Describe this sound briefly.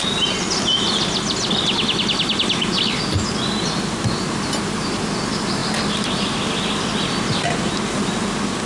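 Honeybees buzzing around an opened hive, a steady hum, with scattered knocks and a brief run of quick ticks from the hive boxes and frames being handled.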